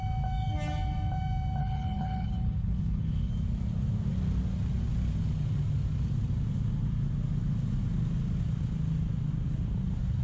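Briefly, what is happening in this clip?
Railway level-crossing warning alarm sounding a steady high tone over a heavy low rumble of engines and traffic.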